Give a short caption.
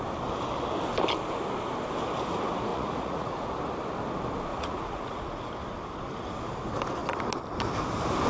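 Ocean surf breaking and washing over the boulders of a rock wall, a steady rush of water.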